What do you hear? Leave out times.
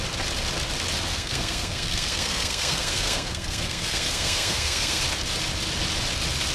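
Heavy rain beating on the roof and windshield of a moving minivan, heard from inside the cabin, with a steady low road rumble underneath.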